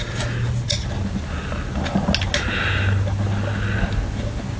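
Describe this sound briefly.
A handful of sharp plastic clicks and taps as a plastic nut fastener is worked onto a solar light's hinge by hand.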